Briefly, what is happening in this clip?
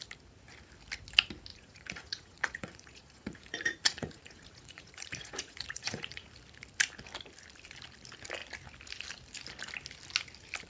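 Glossy slime being stirred and kneaded by hand in a glass dish: soft wet squishing with many small clicks and crackles.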